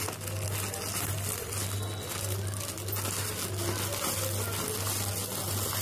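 Plastic courier mailer bag crinkling and tearing as it is ripped open by hand, with a few sharper rips.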